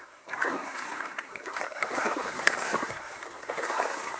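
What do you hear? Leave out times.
Redfish splashing at the water's surface beside a kayak.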